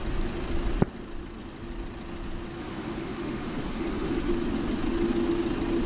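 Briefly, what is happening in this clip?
The four GEnx-2B turbofans of a Boeing 747-8F freighter running at low taxi thrust.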